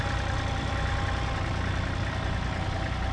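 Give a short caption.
Massey Ferguson 1010 compact tractor's 0.9-litre three-cylinder diesel running at a steady speed while pulling a single-furrow mounted plough through the soil.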